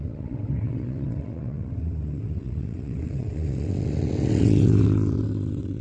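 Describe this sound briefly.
Harley-Davidson Sportster 883's air-cooled V-twin through a Supertrapp SuperMeg 2-into-1 exhaust, riding by at about 25 mph.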